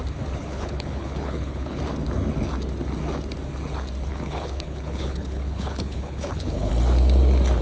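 Walking footsteps crunching on packed snow, about two a second, over a steady low rumble that swells loudly near the end.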